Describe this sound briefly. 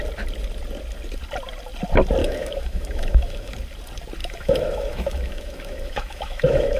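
Seawater sloshing and gurgling around a camera held by a swimming snorkeler, partly underwater.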